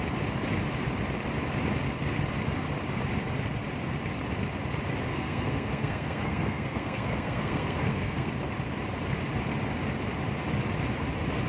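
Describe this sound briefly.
Steady road noise inside a car's cabin at expressway speed: tyres on asphalt, engine and wind as one low, even rumble.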